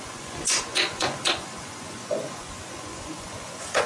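Four short, sharp clicks in quick succession, then one more just before the end.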